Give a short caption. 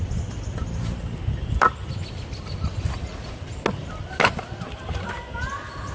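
Split firewood pieces knocking against each other and the wooden jig as they are stacked into it: a few sharp wooden clacks.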